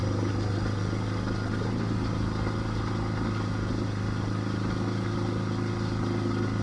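Adventure motorcycle engine running at a steady speed, a constant low drone that holds the same pitch throughout.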